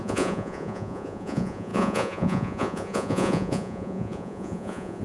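A run of irregular plastic clicks and taps as keys are pressed on a Lenz LH100 DCC handset. The loudest clicks come about two seconds in and again around three and a half seconds.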